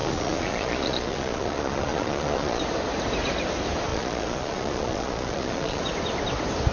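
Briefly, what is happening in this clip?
Steady wind blowing over an open field of green barley, with short, faint bird chirps now and then.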